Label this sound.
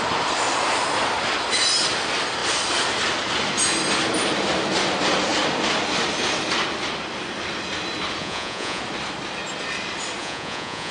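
freight train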